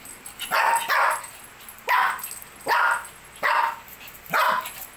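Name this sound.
dog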